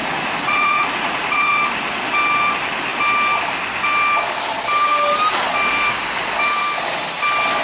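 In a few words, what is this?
truck brakes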